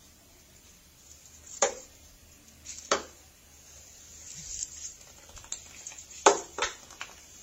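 A garlic clove batted by a cat, tapping and skittering on a tiled floor: a few sharp taps about two and three seconds in, then lighter clicks and a loud close pair near the end.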